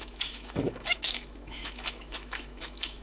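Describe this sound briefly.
Close-miked chewing and slurping of stir-fried noodles: a steady run of small wet crunching and smacking clicks.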